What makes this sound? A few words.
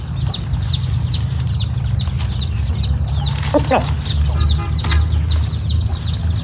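rooster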